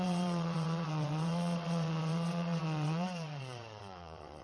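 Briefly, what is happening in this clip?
Two-stroke chainsaw revved to full throttle and cutting into larch wood, its pitch sagging and recovering under load.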